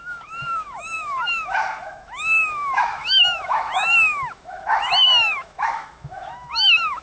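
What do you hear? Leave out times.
Several kittens meowing again and again: short, high, thin calls that rise and fall in pitch, often overlapping one another.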